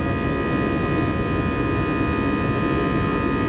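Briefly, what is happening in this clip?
Airbus A320's jet engines at takeoff thrust, heard from inside the cabin: a loud, steady rumble with a high fan whine of several steady tones, through the takeoff and the initial climb.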